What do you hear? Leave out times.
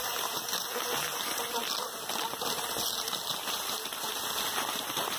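Continuous crunching and crackling of footsteps on packed snow, with rustling on the microphone.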